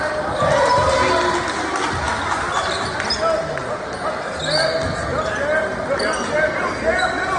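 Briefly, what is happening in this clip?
Basketball game in a gymnasium: many overlapping voices of players and spectators calling out and chattering, with a basketball bouncing on the court, all echoing in the large hall.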